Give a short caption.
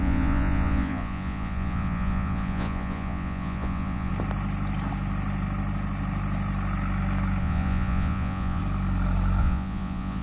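Backhoe loader's diesel engine running steadily as the machine works.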